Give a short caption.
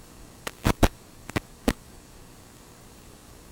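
Steady static hiss from an analog FPV video link's audio channel, broken by about eight short crackling bursts.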